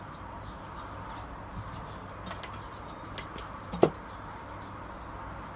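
Small clicks and taps of metal parts being handled on a Toyota 4AGE engine's top end, a few faint ones and one sharp, louder click about four seconds in.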